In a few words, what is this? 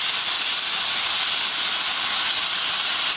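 steam locomotive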